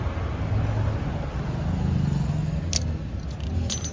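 Tubeless-tyre plug insertion tool pulled from the tyre and dropped onto a steel floor plate: a sharp metallic click about three seconds in and a short metal clatter near the end, over a low steady rumble.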